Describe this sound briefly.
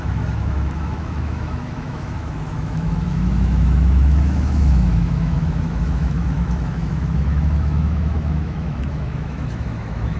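City street traffic with cars passing.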